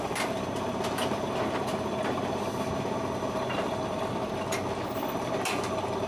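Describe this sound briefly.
Automatic mini-bread baking machine running: a steady mechanical hum with scattered sharp metal clicks.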